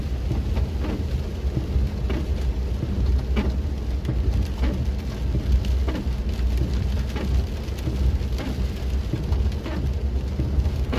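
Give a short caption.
Rain striking a moving vehicle's windshield and roof, heard from inside the cab as scattered irregular clicks, over a steady low rumble from the engine and the tyres on the wet road.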